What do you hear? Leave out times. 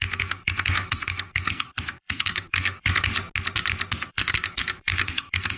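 Typing on a computer keyboard.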